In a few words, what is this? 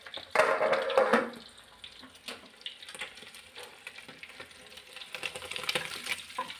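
deep frying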